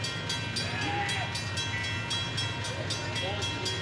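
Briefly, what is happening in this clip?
Low, steady rumble of an approaching Norfolk Southern freight train's diesel locomotives, slowly building while the train is still out of sight.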